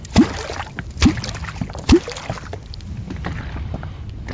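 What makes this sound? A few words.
kwok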